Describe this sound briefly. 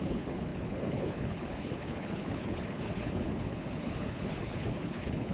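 Wind buffeting the microphone of a camera on a moving bicycle, a loud steady rushing rumble.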